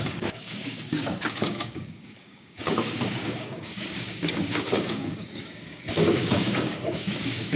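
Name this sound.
welding machine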